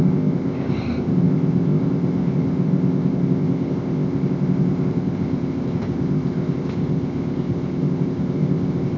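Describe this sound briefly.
Steady cabin roar of a Boeing 777-200ER on approach with its flaps extended: engine and airflow noise heard from inside the passenger cabin.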